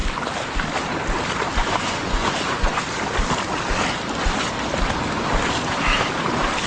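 Small surf washing in the shallows at the water's edge, with wind buffeting the microphone in repeated low thumps.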